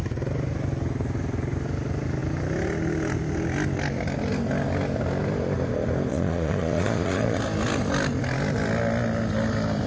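ATV engine running steadily close by, with an even, low, pitched drone. Water splashing from quads driving through a shallow river comes and goes over it.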